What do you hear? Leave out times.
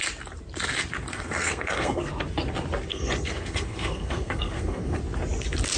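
Close-miked eating sounds: chewing and biting mouthfuls of rice and oily chicken skin curry, with many short wet clicks and crunches. There is also the squelch of a hand mixing rice into the curry.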